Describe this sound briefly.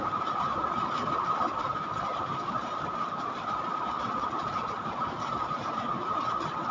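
A small motor running steadily, with a constant high whine over a low hum.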